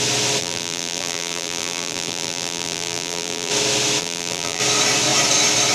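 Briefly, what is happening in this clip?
Electric belt grinder running steadily with a constant motor hum.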